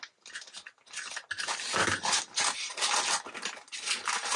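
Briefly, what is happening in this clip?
Irregular crinkling and rustling of a chip bag and its glossy photo-paper sleeve being crimped and folded by hand.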